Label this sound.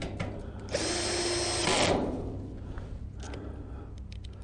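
drill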